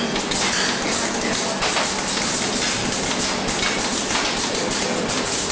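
PVC label dispensing line running: a steady noise with many light taps and knocks throughout.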